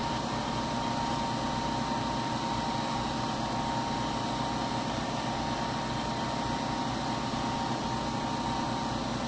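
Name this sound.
machine hum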